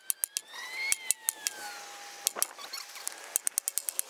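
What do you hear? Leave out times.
Sledgehammer striking the top of a steel scaffold pole to drive it into the ground.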